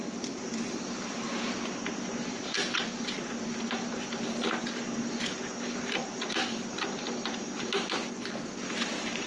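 Sharp, irregular metal clicks and taps of a small hex key and screw as a badge plate is fitted onto a steel motorcycle crash bar, over a steady low hum.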